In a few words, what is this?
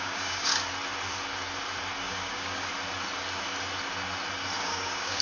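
background noise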